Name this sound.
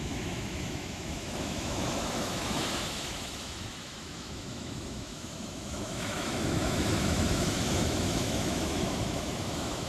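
ocean waves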